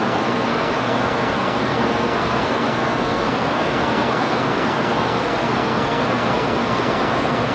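Freight train rolling steadily past: an even rushing noise with a faint steady hum underneath.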